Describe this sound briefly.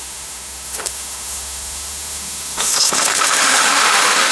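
Mamod SE3 toy steam engine running with a fast, even clicking beat.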